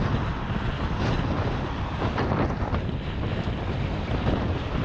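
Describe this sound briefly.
Steady wind rushing and buffeting on the microphone of a camera on a moving bicycle.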